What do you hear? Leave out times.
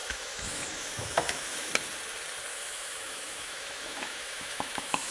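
Chopped onions and garlic sizzling in a hot stainless steel wok, a faint steady hiss.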